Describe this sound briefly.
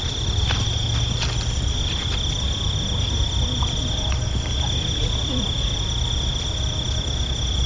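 Night insects trilling in one steady high-pitched chorus, over a low rumble.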